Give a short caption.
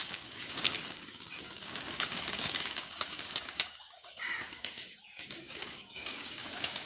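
A flock of domestic pigeons cooing and flapping their wings, with many short rustles and clicks as they move about and take off.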